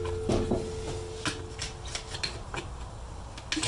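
Light metallic clicks and scrapes of a steel pick working at a washer on the gearbox shaft in the open crankcase of a 1975 Husqvarna 360 CR engine. The loudest click comes about half a second in and a quick run of clicks near the end. A steady low hum fades out over the first second and a half.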